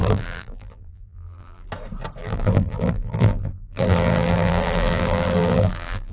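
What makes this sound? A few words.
power tool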